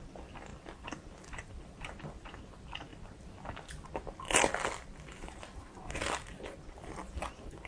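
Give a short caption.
Chewing and biting: a person eating kimchi bibim noodles and a galbi dumpling, with crunchy bites of kimchi and many small wet mouth clicks.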